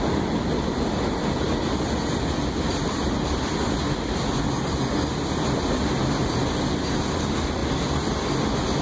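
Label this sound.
freight train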